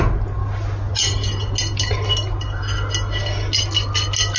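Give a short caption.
Utensils knocking and clinking against a bowl.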